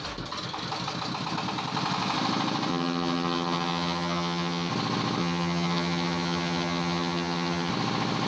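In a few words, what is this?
diesel engine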